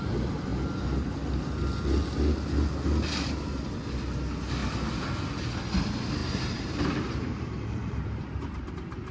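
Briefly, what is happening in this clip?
Heavy diesel truck engine running with a steady low drone and rumble.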